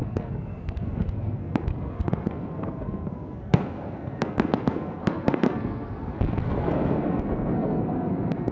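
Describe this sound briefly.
Fireworks display: a continuous run of sharp bangs and crackles at irregular intervals over a dense low rumble of many bursts.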